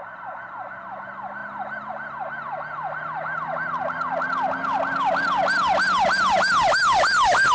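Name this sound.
siren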